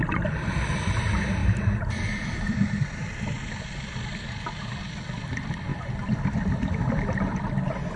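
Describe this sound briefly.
Underwater sound picked up by a GoPro inside its dive housing.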